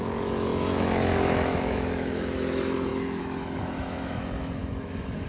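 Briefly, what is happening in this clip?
Small-engine dirt racing kart running past on the oval.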